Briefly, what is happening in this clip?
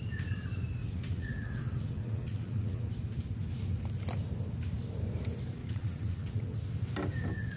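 Swamp-forest ambience: a steady high-pitched insect drone.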